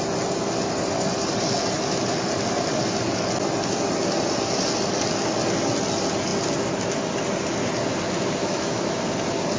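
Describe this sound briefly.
Fleischmann N-scale BR 86 model steam locomotive running along the track with its freight wagons: a steady small-motor whir with a constant hum and an even hiss of wheels rolling on the rails.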